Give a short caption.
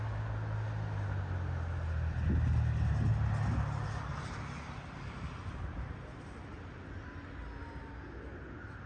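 Steady low rumble of airport and road traffic.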